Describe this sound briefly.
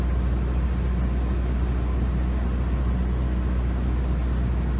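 Cessna 172's piston engine and propeller droning steadily in flight, heard inside the cabin.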